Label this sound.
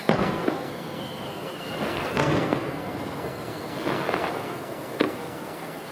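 fireworks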